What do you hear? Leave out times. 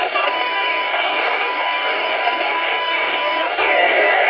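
Handheld two-way radio's speaker playing a faint 1 kHz FM test tone buried in receiver hiss, from a very weak generator signal at the edge of the radio's sensitivity.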